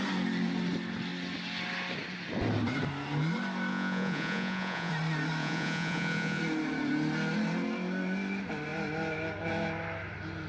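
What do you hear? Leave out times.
Renault Clio race cars running hard through tight uphill bends, the engine note falling and climbing again over and over as the revs change.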